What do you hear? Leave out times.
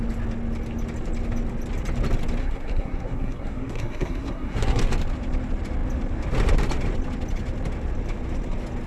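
Engine and road noise of a moving vehicle heard from inside its cab.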